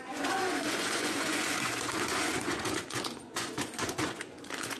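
A foil Lay's crisp packet crinkling and rustling as chips are shaken out of it into a bowl of seasoned flour, with sharp crackles in the second half.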